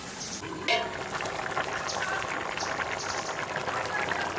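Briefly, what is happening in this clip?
Curry bubbling and simmering in an iron karahi over a wood fire.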